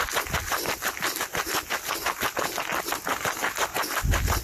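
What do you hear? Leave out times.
Footsteps on a mountain trail: a steady run of quick, irregular crackles and scuffs underfoot, with a few low rumbles of movement noise.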